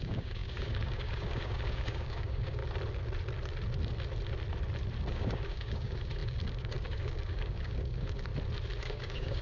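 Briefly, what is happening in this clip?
Bicycle tyres rolling over a loose gravel track with a steady crackle, and wind buffeting the microphone with a low rumble.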